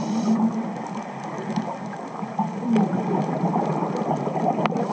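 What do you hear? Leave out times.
Underwater sound of a scuba diver breathing through a regulator.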